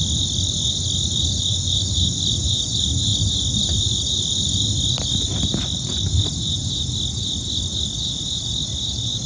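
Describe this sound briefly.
Insect chorus: a steady, pulsing high trill.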